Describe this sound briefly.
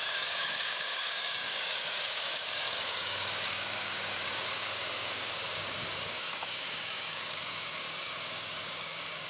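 Boiler blowdown on a 7.5-inch gauge live steam locomotive: steam and water blast from the open blowdown valve in a loud hiss. The hiss slowly dies away as the last boiler pressure, already below 40 psi, bleeds off.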